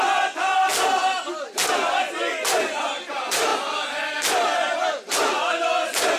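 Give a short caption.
A crowd of men chanting a noha together while beating their chests in unison.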